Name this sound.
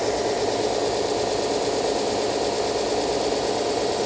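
belt sander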